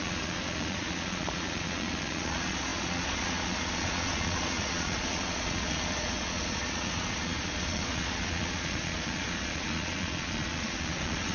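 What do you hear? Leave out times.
Sawmill machinery running steadily, with an engine-like drone under a constant hiss.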